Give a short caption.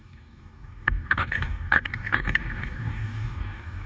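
Wind buffeting an action camera's microphone during a ski run, with skis hissing and scraping over the snow.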